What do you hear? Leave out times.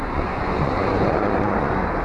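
Steady rush of wind and road noise from riding a bicycle, with engine noise from passing motor traffic swelling and fading.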